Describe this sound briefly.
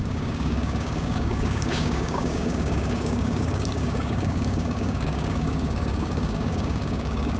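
Boat motor running steadily at an even speed.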